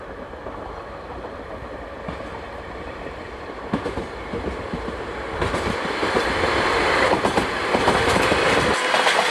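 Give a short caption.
Diesel-hydraulic DE10 locomotive hauling two new railcars passing close by, its engine running under load and its wheels clattering over the rail joints, growing louder to a peak.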